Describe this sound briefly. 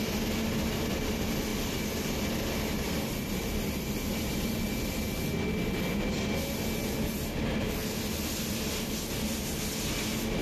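Circular knitting machines running in a knitting mill: a loud, steady mechanical clatter and hiss with a faint constant whine.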